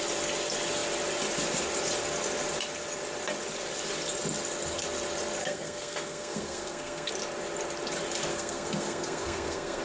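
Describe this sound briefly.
Spice-coated potatoes frying in hot oil in a wok, the oil sizzling steadily, with scattered clicks and scrapes of a wire mesh skimmer against the pan as the potatoes are scooped out. A steady low hum runs underneath.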